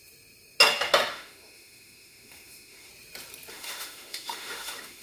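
Two sharp clatters of a glass dish about half a second in, then a wooden spoon stirring chopped vegetables and liquid in a stainless steel stockpot, with irregular knocks and sloshing.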